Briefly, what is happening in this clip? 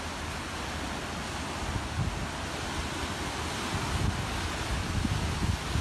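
Sea waves breaking and washing over rocks along the shore, a steady rush of surf.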